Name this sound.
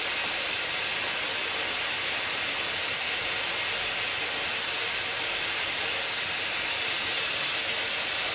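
steam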